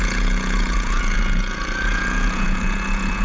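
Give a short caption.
Modified garden pulling tractor's engine running hard and steady through a pull, heard close up from behind.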